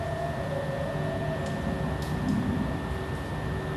Palace View, London, UK - Train Tracks and Early Autumn at the Grove Park Nature Reserve
This recording was made at the Grove Park Nature Reserve. Passing trains at the nearby Hither Green junction provide a clickety-clack background to frolicking squirrels, squeaking gates and wailing children. Recorded on a ZOOMQ2HD